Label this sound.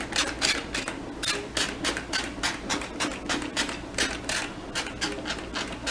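spray bottle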